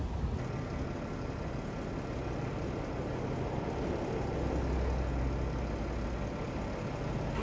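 Double-decker bus engine running with road traffic noise: a steady low engine drone that grows stronger about halfway through as a bus approaches.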